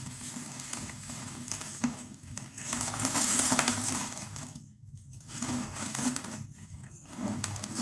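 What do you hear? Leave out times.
Dry, dusty dirt block moulded in a glass being crushed and crumbled by hand, with crunchy crackling and the gritty hiss of powder sifting through the fingers into a plastic basin. It comes in spells with short pauses between, with a few sharper cracks as pieces break off.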